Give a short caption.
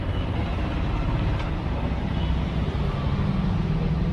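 Steady background noise with a low hum under it, even in level throughout.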